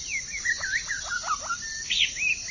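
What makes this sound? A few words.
songbird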